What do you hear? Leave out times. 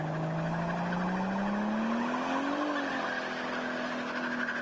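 Toyota Supra engine in a VAZ-2104 revving hard under full acceleration, first heard from outside as the car pulls away, its pitch rising, dropping and fading.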